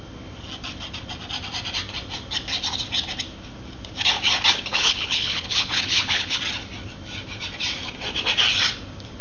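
Cardstock being handled as a long cut strand is pulled up: rapid rasping and crackling of paper in two stretches, the second louder, with a few single ticks near the end.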